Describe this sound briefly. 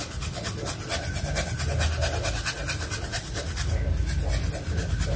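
Khoya kheer being grated on a small handheld metal grater: faint, rapid scratching strokes.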